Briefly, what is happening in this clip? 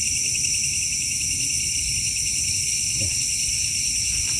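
Night chorus of crickets and other insects, a steady high-pitched ringing.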